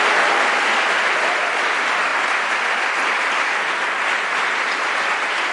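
Audience applauding steadily, easing a little toward the end.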